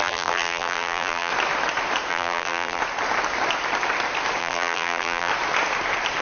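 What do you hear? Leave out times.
Audience applauding.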